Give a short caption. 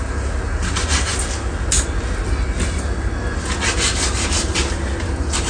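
A kitchen knife slicing raw fish fillet into cubes, its blade faintly scraping on a plastic cutting board.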